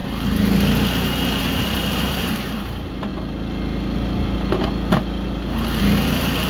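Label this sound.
food processor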